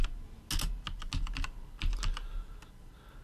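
Typing on a computer keyboard: a quick run of key clicks, uneven in spacing, that stops about two seconds in.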